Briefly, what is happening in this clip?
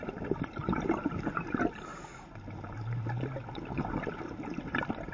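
Scuba divers breathing through regulators underwater.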